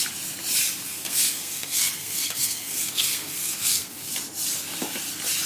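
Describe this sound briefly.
Water-fed scrubbing brush on a pole worked back and forth over wet stone paving.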